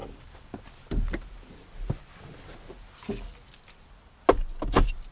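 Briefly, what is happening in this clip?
Someone settling into a pickup truck's driver's seat: rustling with a series of knocks and thumps.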